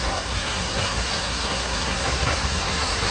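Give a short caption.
Steam locomotive hissing steadily, over the low rumble of the train.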